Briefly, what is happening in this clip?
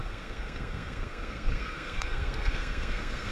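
Whitewater rushing around a kayak as it runs the rapids, with paddle strokes and waves splashing hard against the boat several times.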